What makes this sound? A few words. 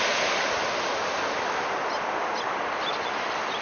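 ocean waves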